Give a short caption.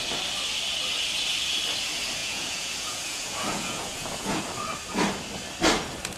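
Steam locomotive hissing steam.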